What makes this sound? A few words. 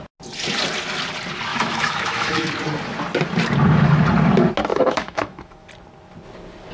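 running water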